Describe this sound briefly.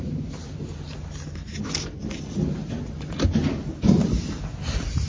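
Scattered clicks and knocks from a hotel room door as its metal lever handle is worked.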